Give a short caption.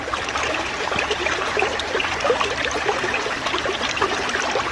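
Shallow stream trickling and babbling over rocks, a steady water sound with many small splashes.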